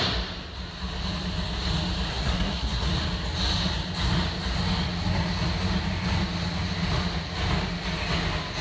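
565-cubic-inch cross-ram fuel-injected big-block V8 idling at about 1,000 rpm on an engine dynamometer: a loud, steady low rumble, briefly louder right at the start.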